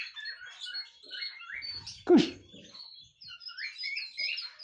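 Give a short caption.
Young male canary singing: a fast, twittering run of short chirps and trills.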